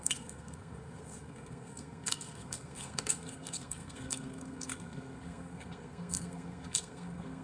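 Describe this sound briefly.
A person chewing french fries close to the microphone, with scattered soft mouth clicks and smacks.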